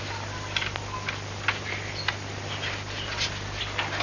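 Pause between lines: steady low hum and hiss of a worn recording, with a few faint scattered clicks.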